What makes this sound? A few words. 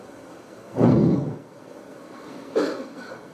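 woman's voice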